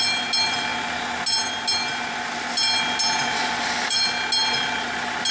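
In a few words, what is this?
crossing bell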